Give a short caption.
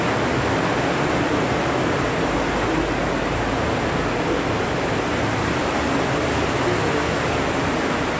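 Loud, steady rushing noise like static hiss, spread evenly from low to high pitches.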